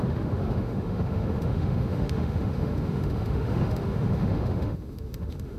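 Wood fire burning in a steel campfire pit: a steady low rumble of flames with a few crackles, one sharp pop about two seconds in. The upper hiss of the fire thins out about four and a half seconds in.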